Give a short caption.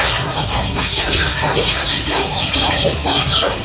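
A flock of chickens clucking as they feed.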